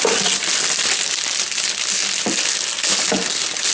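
Clear plastic poly bag crinkling and crackling as hands handle a packaged fabric bag, with sharper crackles near the start and about three seconds in.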